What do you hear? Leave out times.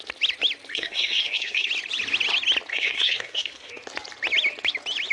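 Two-day-old goslings peeping continuously, many rapid high chirps overlapping as they feed.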